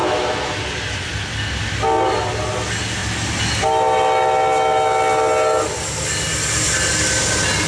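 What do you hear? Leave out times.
Amtrak passenger train approaching with a slowly rising rumble.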